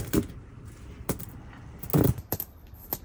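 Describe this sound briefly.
Footsteps crunching in deep snow: a handful of uneven crunches.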